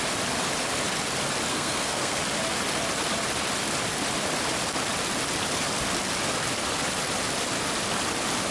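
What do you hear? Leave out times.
Whitewater rapids rushing over and around rocks: a steady, unbroken roar of fast-moving water.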